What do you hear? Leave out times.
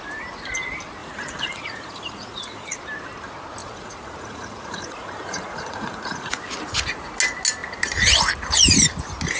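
Hand air pump of an antique brass blowtorch being worked to pressurise the fuel tank. There are about ten strokes in two runs, each a squeaky, hissing sweep falling in pitch.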